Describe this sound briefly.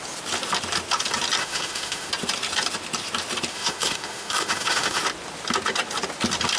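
Cloth wiping and scrubbing the plastic housing of a disassembled coffee machine.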